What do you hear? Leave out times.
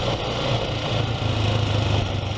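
ATV engine running steadily while the quad rides along, heard close from a camera mounted on the machine, with a constant low hum.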